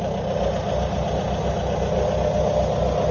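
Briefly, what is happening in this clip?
1989 Mitsubishi Pajero's engine running steadily.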